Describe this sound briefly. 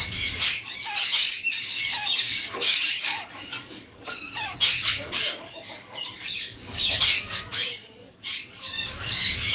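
Baby African grey parrots squawking: harsh, scratchy calls repeated over and over.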